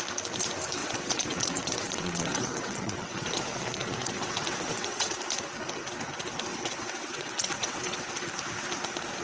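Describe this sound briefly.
Riding an MTRides SKRT electric scooter along a concrete sidewalk: steady wind and tyre noise with scattered clicks over the sidewalk joints, a faint steady hum, and road traffic alongside.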